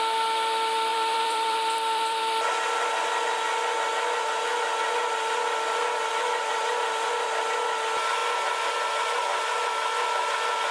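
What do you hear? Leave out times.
Plastic recycling screw extruder running steadily: a continuous machine whine from its drive over a wide hiss.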